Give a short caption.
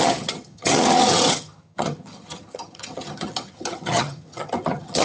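Pneumatic air hammer with a flat chisel bit chattering against sheet metal, cutting through the rusty steel rocker panel and its spot welds.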